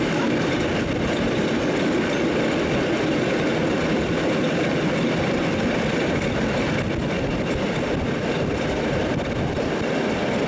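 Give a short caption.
Steam-hauled train behind class 50 locomotive 50 3673 running at speed, heard from an open carriage window: a loud, steady rolling noise of wheels on rail.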